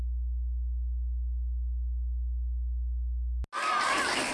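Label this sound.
tone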